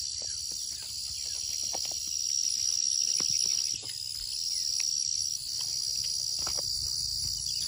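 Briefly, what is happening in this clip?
Insects trilling steadily in the background over a low outdoor rumble.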